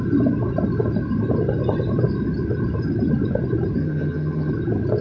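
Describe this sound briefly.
Jet airliner cabin noise in the climb: a steady, low drone of engines and airflow with a faint steady whine above it.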